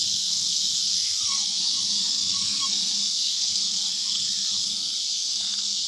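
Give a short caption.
A steady chorus of insects, an even high-pitched hiss.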